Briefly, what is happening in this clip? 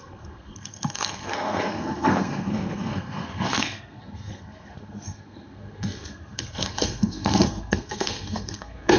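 Clear plastic stretch wrap on a cardboard carton crinkling and tearing as it is worked off.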